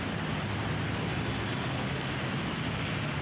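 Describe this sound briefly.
Steady street noise of traffic passing on the wet road, mixed with a hose jet spraying water onto the pavement.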